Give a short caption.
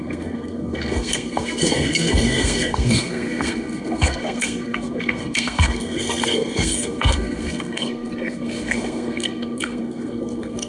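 A person slurping saucy stir-fried instant noodles off chopsticks and chewing. There are four loud slurps.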